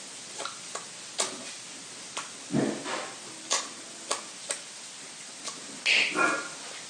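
Scattered soft clicks and taps from the hands and mouth of someone signing in sign language, with one sharper, louder snap about five and a half seconds in.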